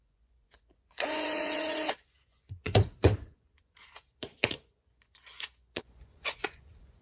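Cordless driver spinning steadily for about a second as it backs out a through-bolt of an old Honda ATV starter motor. It is followed by a series of light metallic clicks and taps as the long through-bolts are pulled from the housing and set down.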